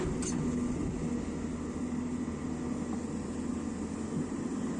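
Hyundai crawler excavator's diesel engine running steadily while the bucket digs, with a couple of sharp knocks near the start as the bucket strikes rock.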